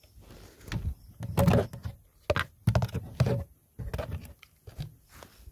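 Footsteps of a person walking across a walkway and gravel while carrying a phone, with handling bumps. The thumps and scuffs come irregularly, are loudest about one and a half seconds in, and fade out near the end.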